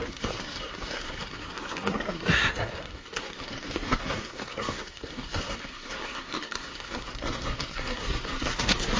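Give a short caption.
Off-trail travel down through woodland undergrowth: twigs and leaf litter crackling and rustling, with irregular knocks and clatter over rough ground and a few louder hits along the way.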